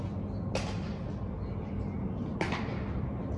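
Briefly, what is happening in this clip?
Open-air background with a steady low hum, broken by a few sharp knocks.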